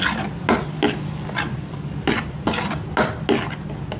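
Metal ladle clinking and scraping against a metal wok as it stirs a green chili spice paste with lemongrass stalks: irregular knocks, about two a second.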